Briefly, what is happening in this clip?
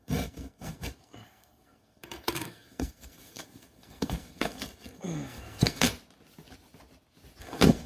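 A taped cardboard box being cut open with scissors and handled.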